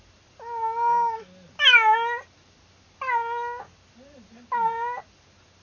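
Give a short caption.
Domestic cat meowing over and over.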